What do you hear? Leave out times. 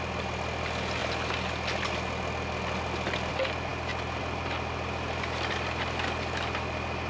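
Scrap boards and wood debris clattering and knocking as they are pulled and fall from a raised dump bed, over the steady idle of the Oshkosh dump truck's Cummins 6BT diesel.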